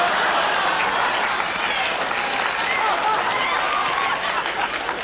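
Studio audience laughing and clapping together in response to a punchline: a dense, steady crowd reaction.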